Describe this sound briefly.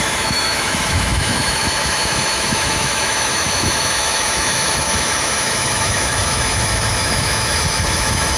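Battery-powered Hurst hydraulic rescue tools running: a steady motor-and-pump whine as the cutter's jaws work.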